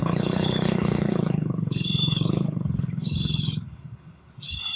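A wild animal's short high call, repeated about every one and a half seconds, over a low rough pulsing drone that fades out about four seconds in.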